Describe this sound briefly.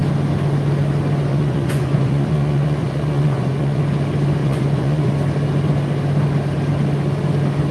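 Indesit IDC8T3 8 kg condenser tumble dryer running: a steady low motor-and-fan hum with a rushing noise, and occasional light ticks scattered through it.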